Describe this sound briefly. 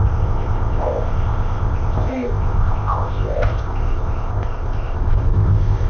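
Interior sound of a Dennis Trident double-decker bus with a Plaxton President body on the move: the engine and drivetrain run with a low hum, and their pitch rises and falls several times as the bus pulls away, accelerates and slows.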